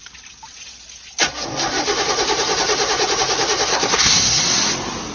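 Motorhome's gasoline engine cranking on its starter with a fast, even pulsing, beginning about one and a half seconds in, then catching and running about four seconds in.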